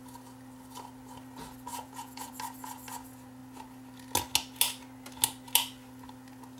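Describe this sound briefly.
Small metal parts of a ceiling fan's ball-chain pull switch and its metal housing being handled: soft rubbing.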